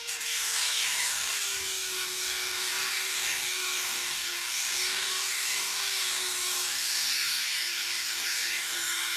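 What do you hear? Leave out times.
Angle grinder with a cut-off disc cutting around the rim of a stainless-steel washing-machine drum: a steady motor whine under a harsh grinding hiss.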